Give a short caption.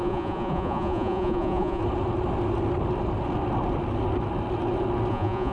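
Steady wind rush and road noise on a handlebar-mounted action camera's microphone as a road bike rolls along at speed, with a constant low hum running through it.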